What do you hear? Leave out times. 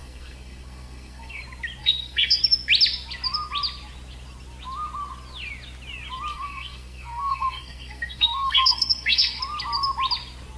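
Several birds calling: a quiet stretch.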